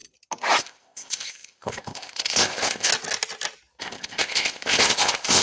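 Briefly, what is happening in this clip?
Clear plastic wrapping crinkling and tearing as trading-card packs are ripped out of hanger boxes.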